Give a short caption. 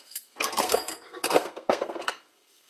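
Bundle of thin steel rods and bar stock rattling and clinking against each other and the wooden bench top as they are gathered up by hand, in several bursts.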